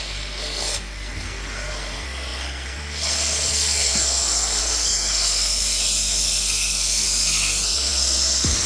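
SIP 3-in-1 industrial valet machine running, its vacuum nozzle drawing air over the car's carpet and floor. It gets louder about three seconds in as the nozzle moves.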